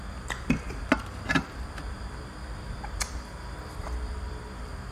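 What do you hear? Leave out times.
Steady high trill of night insects.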